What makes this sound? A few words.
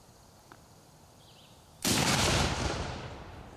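cannon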